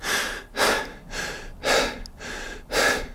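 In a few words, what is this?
breathing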